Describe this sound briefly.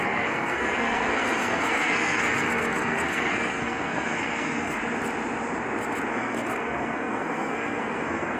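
Boeing 777-300ER's twin GE90 turbofans running at taxi power as the airliner rolls past.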